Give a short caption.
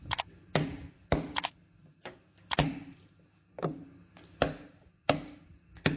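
Large restored hunting knife chopping into wood.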